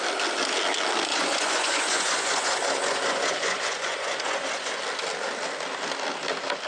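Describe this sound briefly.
Model trains running past close by: wheels clicking rapidly over the rail joints, with the motor and rolling stock rattling.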